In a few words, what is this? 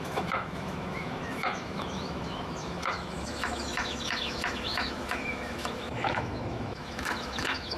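knife chopping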